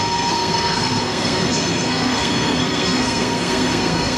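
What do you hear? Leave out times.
A 2M62U twin-section diesel locomotive's two-stroke diesel engines running under load as it hauls a container freight train past. The wagons roll by over the rails with a steady high-pitched wheel squeal from the curve.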